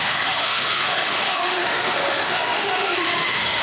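Basketball arena crowd noise: many voices blending into a steady din.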